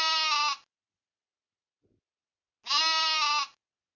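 Goat bleating twice: two quavering calls, each under a second long, about three seconds apart.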